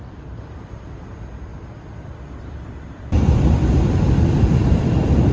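A quiet, steady background hum that cuts abruptly about three seconds in to the loud, steady running rumble of a moving Bernese Oberland Railway train, heard from inside the carriage.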